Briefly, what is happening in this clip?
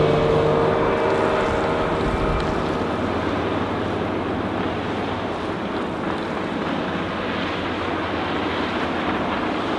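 Mercruiser 4.3-litre V6 stern drive of a Bayliner 192 motorboat running at speed, with hull and water noise.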